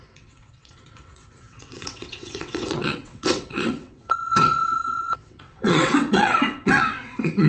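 A man coughing and sputtering after a shot of Frostbite hot sauce, growing louder in the second half. A one-second steady bleep tone cuts in about four seconds in.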